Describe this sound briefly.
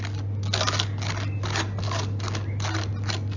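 Table knife scraping chocolate spread across dry toast: a run of irregular scratchy strokes.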